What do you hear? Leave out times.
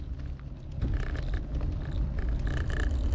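Steady rumble of wind on the microphone and road noise during a bicycle ride.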